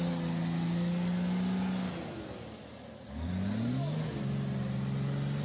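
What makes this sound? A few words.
car engine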